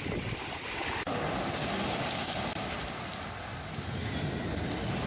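Sea surf washing on the shore, with wind buffeting the microphone in low thumps near the start. The sound changes abruptly about a second in, as at a cut.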